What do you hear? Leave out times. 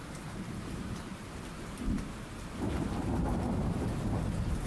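Steady rain falling with thunder.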